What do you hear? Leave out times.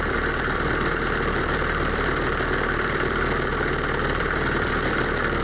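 Pietenpol Air Camper's engine and propeller running steadily in flight, with wind rushing over the wing-mounted camera, loud and even throughout.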